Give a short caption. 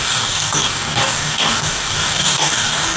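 Diced chicken with ginger and green chilli sizzling in a stainless steel frying pan, stirred and scraped with a metal spoon that clicks against the pan again and again.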